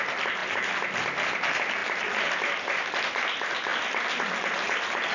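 Audience applauding steadily, a dense crackle of many hands clapping at the end of a stage performance.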